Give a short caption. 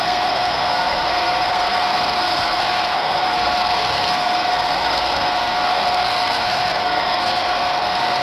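Electric motor spinning a sanding disc used for grinding bone, running steadily with a constant whine over a loud even noise.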